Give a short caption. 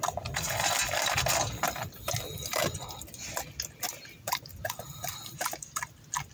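A dog eating from a stainless steel bowl: irregular clicks and crunches as its mouth and teeth knock against the metal, coming in spells with short pauses between.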